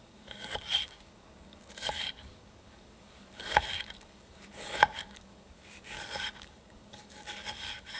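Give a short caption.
A knife slicing and dicing fresh strawberries on a wooden cutting board.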